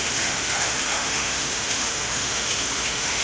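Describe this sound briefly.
Steady typhoon rain falling on shrub leaves and nearby surfaces, with a few louder single drops.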